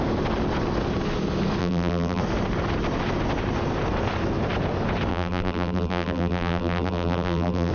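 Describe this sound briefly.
Riding on a 2016 Yamaha FZ-09.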